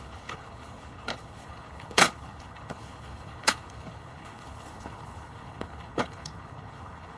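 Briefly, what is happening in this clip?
Scattered sharp knocks and taps of wooden camp-furniture parts being handled and fitted together.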